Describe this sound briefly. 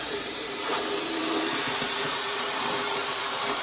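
Plasma cutter torch on a CNC plasma table cutting sheet metal: a loud, steady hiss of the arc and its air stream.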